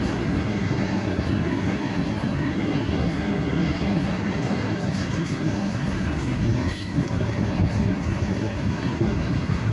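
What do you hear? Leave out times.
Loaded aluminium coal gondolas of a freight train rolling steadily past: steel wheels running on the rail with a continuous rattle, over a faint steady low hum.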